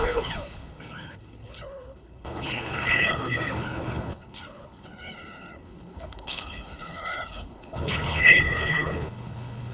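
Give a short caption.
Cats meowing: a string of about six separate meows with short gaps between them, some wavering up and down in pitch.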